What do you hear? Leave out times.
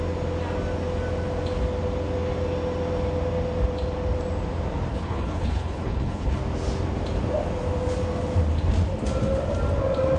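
Kawasaki-built Hong Kong Light Rail car running on track, with a steady hum and rumble.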